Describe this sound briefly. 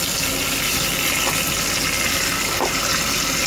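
Soaked rice being tipped into hot ghee and whole spices in a pressure cooker, sizzling steadily.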